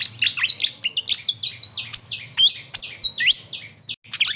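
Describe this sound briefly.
Grey fantail singing.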